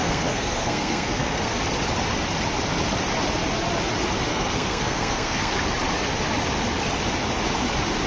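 Steady rush of water from the Chaparai waterfall and its stream, an even, unbroken wash of sound.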